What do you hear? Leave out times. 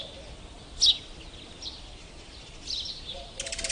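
Small birds chirping: many short, high chirps repeating through the whole stretch, with a few lower short calls now and then.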